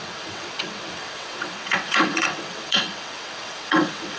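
Light clicks and taps of metal hardware, about half a dozen at uneven intervals, as a small LED pod light is fitted by hand to a steel mounting plate.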